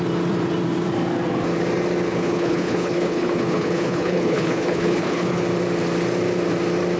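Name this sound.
outboard motor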